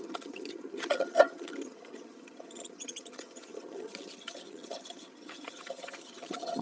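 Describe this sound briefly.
Wet rag being rubbed over a pottery wheel's plastic splash pan and metal body, with scratchy, squeaky rubbing.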